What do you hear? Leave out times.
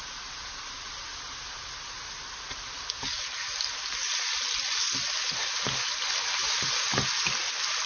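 Sliced onions frying in hot oil in a nonstick pot, a steady sizzle as they brown, with scattered knocks and scrapes of stirring against the pan.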